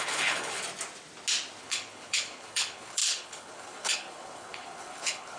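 Hand-held flint striker scraped against flint, about eight short, sharp strikes at uneven intervals, made to throw sparks and start the forge fire.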